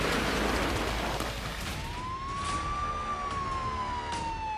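A loud rushing noise for about two seconds, then a fire engine's siren wailing: one tone that rises for about a second and then falls slowly.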